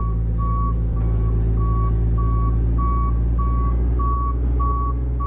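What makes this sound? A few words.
reversing alarm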